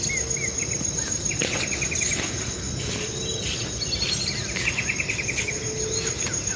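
Riverside ambience: a steady high insect buzz, with birds calling in runs of quick repeated notes and short whistles. A single sharp knock about a second in.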